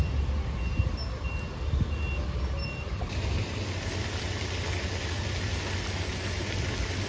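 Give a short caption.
Outdoor ambient noise picked up by a phone.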